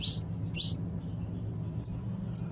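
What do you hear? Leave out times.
Saffron finch (Sicalis flaveola) singing: phrases of quick, high, sharp chirps and fast trills separated by short pauses.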